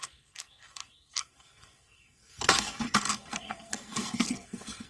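Plastic toy guns knocking and rattling against each other and a plastic bucket as they are handled, a quick irregular run of clicks and clatters starting about halfway in; before that only a few faint clicks.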